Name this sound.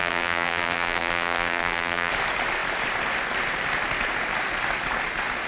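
crowd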